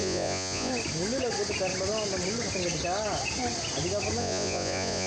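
Steady high-pitched chorus of crickets, with people's voices talking underneath.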